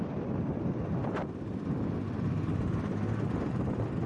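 Motorcycle engine running steadily while riding along the road.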